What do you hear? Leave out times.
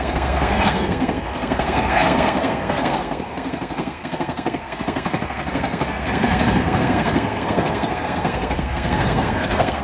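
A WAP-7 electric locomotive's horn sounds two long blasts.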